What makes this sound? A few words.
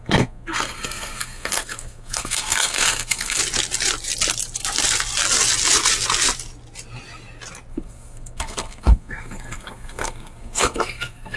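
plastic wrap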